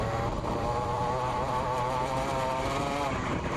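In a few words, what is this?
kart engine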